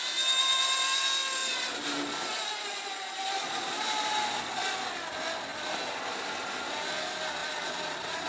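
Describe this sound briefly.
Cheap handheld electric circular saw running and cutting through a plastic barrel.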